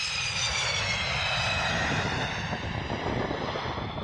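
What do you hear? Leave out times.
F-15 fighter jet's twin jet engines whining as it rolls past on the runway.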